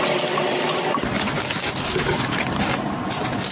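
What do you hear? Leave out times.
Plastic snack wrappers crinkling and rustling as small individually wrapped chocolate wafer packets are handled and set into a clear acrylic organizer bin, with light ticks and taps of the packets against the plastic.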